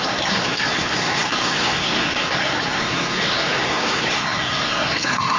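Water trickling steadily, with scattered light drips and ticks.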